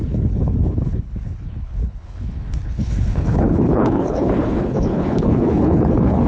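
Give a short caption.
Wind buffeting the microphone, swelling loudest mid-way.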